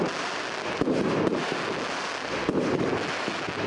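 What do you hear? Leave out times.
Fireworks display: shells bursting into a dense, continuous crackle of crackling stars, over repeated dull booms.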